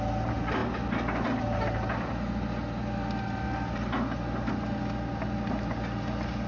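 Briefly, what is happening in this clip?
A Hitachi EX120 long-arm excavator's diesel engine runs steadily, with a whine that shifts in pitch now and then as the hydraulics work the arm. Scattered knocks and clanks come from the bucket and arm at work.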